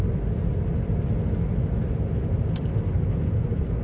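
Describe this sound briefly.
Steady road noise inside a moving car's cabin, driving at about 60 km/h: tyres on the road and a low, even rumble.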